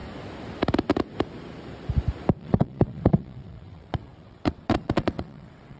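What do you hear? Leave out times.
Fireworks of an underwater starmine going off over the sea: clusters of sharp bangs and crackles.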